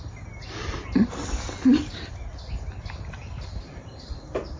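Teeth biting through a crispy cheese crust: a brief crackly crunch, then quiet chewing. A short low sound comes about two seconds in.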